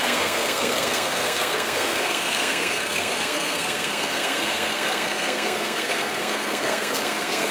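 Steady running noise of laboratory test equipment, an even hiss with a faint low electrical hum underneath.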